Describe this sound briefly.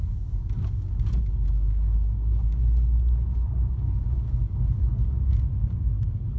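Car driving, heard from inside the cabin: a steady low rumble of tyres and engine.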